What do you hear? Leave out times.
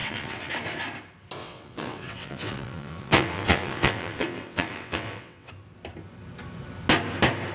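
Metal rasping in quick, even strokes on a seized, rusted bolt in an old stove's sheet-metal cabinet as it is notched and worked to be cut off.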